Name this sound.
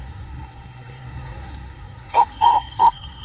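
calls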